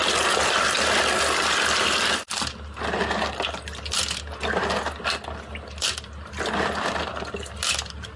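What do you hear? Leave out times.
Tap water pouring into a plastic basin of hairy ark clams (sò lông) as a hand stirs them, washing the shells before boiling.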